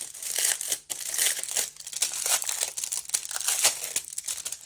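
Packaging crinkling and rustling as the contents of a boxed K-pop merchandise set are handled, a continuous stream of small crackles.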